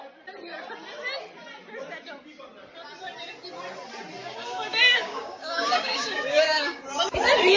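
Indistinct chatter of people talking in the background, with voices getting louder near the end.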